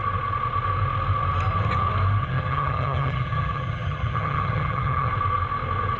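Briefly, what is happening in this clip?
Kawasaki ZRX1200's inline-four engine running at low, fairly steady revs while the bike cruises, with wind and road noise, heard from on board.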